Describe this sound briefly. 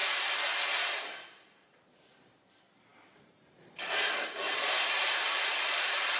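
Sharpening stone scrubbed back and forth on a flattening surface to grind out a hollow in its face.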